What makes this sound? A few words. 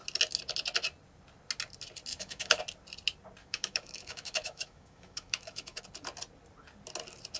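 screwdriver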